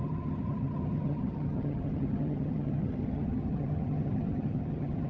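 Interior running noise of a Korail Suin–Bundang Line electric commuter train car under way: a steady, even rumble of the wheels and running gear. A faint thin whine rides over it, fading out partway through, and a lower whine comes in a little later.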